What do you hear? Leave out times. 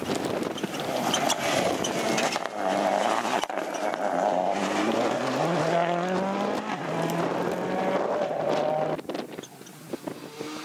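Ford Focus WRC rally car's turbocharged four-cylinder engine at full throttle, revving up through the gears over and over, the pitch climbing and dropping back at each shift.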